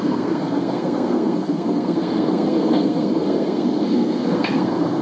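Steady, unbroken low rumbling noise, the mock rocket roar of a pretend shuttle liftoff.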